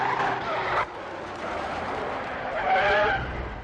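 Film-soundtrack sound of a heavy tanker truck driving tilted up on one row of wheels: tyres squealing and skidding on asphalt over the diesel engine running under load. The squeal swells and wavers in pitch about three seconds in.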